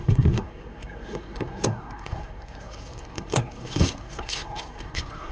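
Keys jangling and a handful of sharp metal clicks and knocks from an RV's exterior storage compartment door being unlocked and opened.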